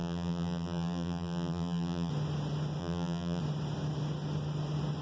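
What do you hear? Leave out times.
Ship machinery running with a steady, unchanging low hum over a constant rushing noise.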